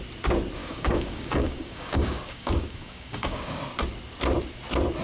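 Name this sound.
handling knocks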